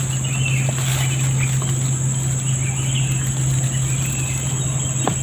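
Steady drone of insects in the forest, with faint short chirps over it and a single sharp click about five seconds in.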